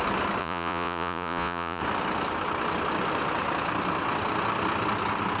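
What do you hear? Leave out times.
Volvo FM9 truck's six-cylinder diesel engine idling steadily.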